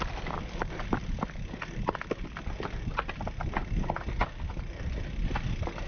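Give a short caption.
Cyclocross bike dismounted and carried up stone steps: an irregular run of sharp clicks and knocks from the rattling bike and footsteps, over a constant low rumble of handling noise on the handlebar-mounted camera.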